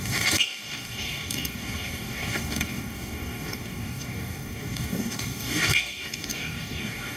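Two sharp pings of a metal baseball bat striking the ball, about five seconds apart, each with a brief ring.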